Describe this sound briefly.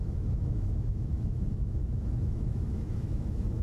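Breaking ocean surf.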